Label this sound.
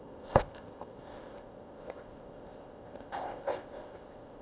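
chopsticks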